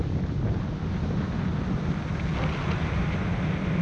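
Small boat running at speed: heavy wind buffeting the microphone over the steady hum of its outboard motor and the rush of water.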